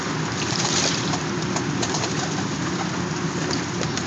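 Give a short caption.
Pigeons bathing in a shallow tub of water: scattered small splashes and wing flicks.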